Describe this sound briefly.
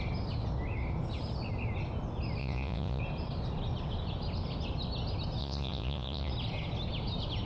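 Many birds chirping at once, short overlapping calls throughout, over a steady low background rumble.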